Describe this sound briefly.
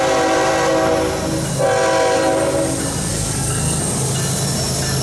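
Canadian National freight locomotive's multi-chime air horn blowing a series of long blasts, several notes sounding together as a chord, with brief breaks between them, over the low rumble of the diesel and the loaded coal hopper cars rolling past on the rails.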